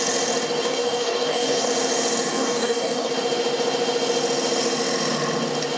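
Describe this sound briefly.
Wood lathe running with a steady motor hum while a turning tool cuts the spinning cherry blank.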